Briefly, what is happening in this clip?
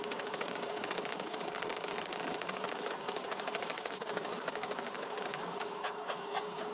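Ultrasonic dental scaler buzzing, with a hiss of water spray, as its metal tip works along a dog's teeth.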